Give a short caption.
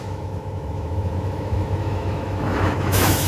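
A steady rushing hiss over a low hum.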